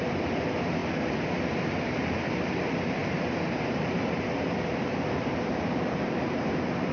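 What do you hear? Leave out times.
Steady mechanical drone and rushing noise, with a faint hum in it.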